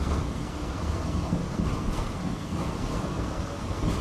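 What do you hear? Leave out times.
A tram running along its line, heard from inside the car: a steady low rumble of wheels on the rails with a faint constant hum running through it.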